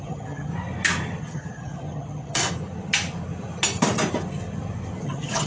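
A metal cooking utensil tapping and scraping against a pan on the stove, about seven short sharp clinks spread irregularly, three of them close together past the middle, over a steady low hum.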